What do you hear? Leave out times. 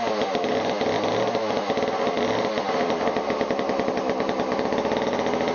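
Two-stroke petrol chainsaw engine catching at once when its crankshaft is spun by a reversed electric drill, after a few faint knocks.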